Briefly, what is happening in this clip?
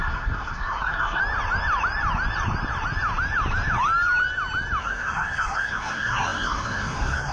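Siren in a rapid yelp.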